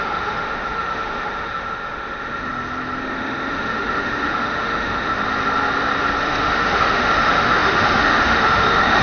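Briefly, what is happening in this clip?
Honda MSX125's small single-cylinder four-stroke engine running under way, mixed with steady wind rush over the camera.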